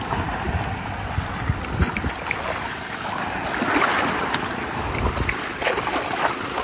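Small sea waves lapping and washing over rocks and pebbles at the shoreline, with gusts of wind rumbling on the microphone.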